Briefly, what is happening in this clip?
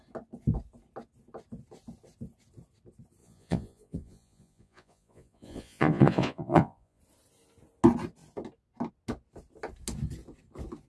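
Small Phillips screwdriver turning screws out of the plastic window catches on a motorhome window frame.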